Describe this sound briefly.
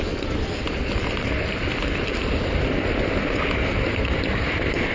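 Mountain bike rolling over loose gravel and stones, a steady crunching and rattling of tyres and frame.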